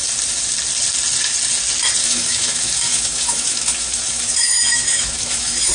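Shredded chicken tipped from a bowl into a hot frying pan of sautéed onions, the pan frying with a steady low sizzle. Two louder bursts of sizzling and scraping come near the end.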